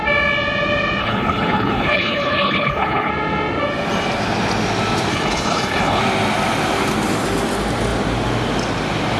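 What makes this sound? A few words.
siren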